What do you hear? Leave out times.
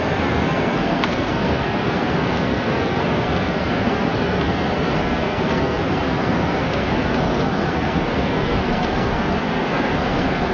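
Steady rushing of water pouring down a concrete dam spillway into fast water below.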